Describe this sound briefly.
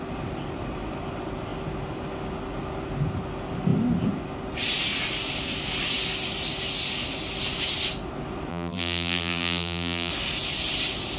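Spray jets hissing inside a stainless-steel bin washing machine, cutting out and starting again several times, over the machine's steady hum.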